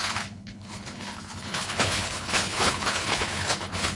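Plastic courier mailer bag crinkling and rustling as it is handled, sparse at first and dense from about halfway in.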